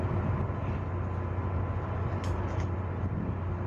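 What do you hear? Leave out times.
Air-powered chipping tool running in a steady rattle on the steel gangway, knocking off rust.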